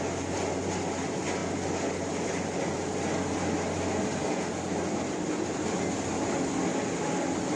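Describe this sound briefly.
CSJ-B rubber coarse crusher running together with its draught fan: a loud, steady machine din with a constant low hum and a hiss of moving air, unchanging throughout.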